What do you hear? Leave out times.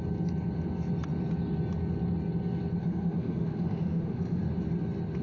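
Airbus A320-200's jet engines and cabin air heard from inside the cabin while the aircraft taxis: a steady low hum with a thin, even whine above it.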